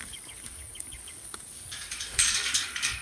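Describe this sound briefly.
Metal livestock pen panels rattling and clanking as a flock of sheep crowds against them, with hooves scuffling.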